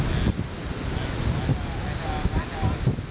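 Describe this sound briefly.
Wind and breaking surf on a lakeshore.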